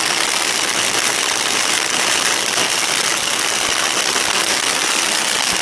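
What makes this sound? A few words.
dragster engine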